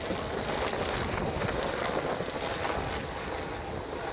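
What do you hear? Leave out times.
RAF military helicopters flying overhead in formation, a steady distant rotor and engine drone, mixed with wind buffeting the microphone.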